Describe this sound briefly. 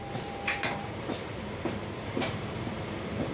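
Passenger train running, heard inside the carriage.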